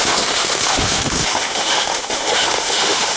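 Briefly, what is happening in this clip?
Hoofbeats of a ridden horse cantering over wet, muddy grass, heard from the saddle.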